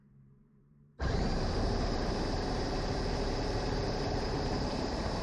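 Small food processor switching on about a second in and running steadily, its blade chopping basil leaves and walnuts.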